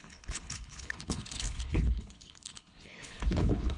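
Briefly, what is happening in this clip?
Irregular knocks and heavy thumps of a fishing boat's deck and gear as a small white bass is reeled in, swung aboard and handled.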